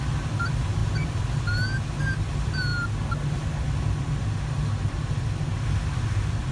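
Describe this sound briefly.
Steady low rush of airflow around the cockpit of a Sparrowhawk ultralight glider in flight, with no engine, dotted with a few short high chirps.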